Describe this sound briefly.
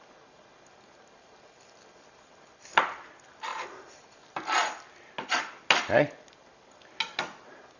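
Chef's knife halving cherry tomatoes on a cutting board.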